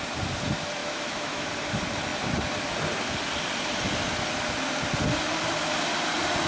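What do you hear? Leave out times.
A 1962 Mercedes-Benz classic car drives past.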